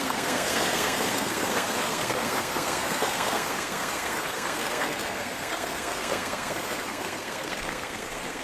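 Floodwater rushing across a street: a steady rush of flowing water that grows slightly fainter toward the end.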